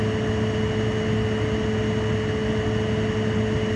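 Steady room hum over an even hiss, with several constant held tones, unchanging throughout.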